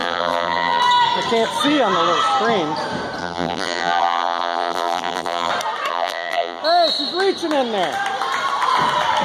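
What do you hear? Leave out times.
Basketball play on a hardwood gym court: the ball bouncing as it is dribbled, short sharp squeaks from shoes on the floor throughout, and voices calling out.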